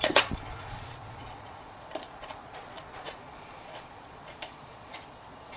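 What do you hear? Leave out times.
Irregular light metal clicks and scrapes of a small tool prying the crimped lip off a VW Beetle speedometer's metal housing.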